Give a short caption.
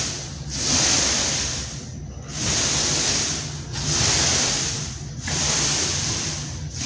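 Wide paint roller on an extension pole rolling paint onto a drywall wall.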